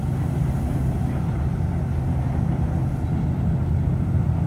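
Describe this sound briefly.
Steady low rumble of diesel truck engines and hydraulic truck-dumper machinery.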